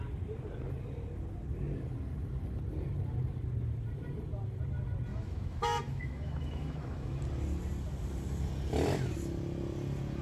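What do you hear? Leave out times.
Busy city street: a steady traffic rumble from passing cars and motorcycles, car horns tooting now and then, and the voices of passers-by.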